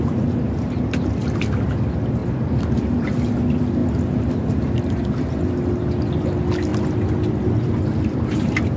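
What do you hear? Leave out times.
Seawater sloshing and trickling among concrete breakwater blocks over a steady low rumble.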